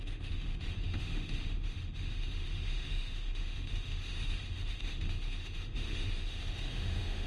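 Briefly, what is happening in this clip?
1987 Shelby GLHS's turbocharged 2.2-litre four-cylinder engine running hard at speed on track, under a dense rumble of wind and road noise.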